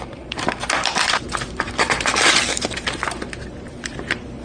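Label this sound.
plastic packaging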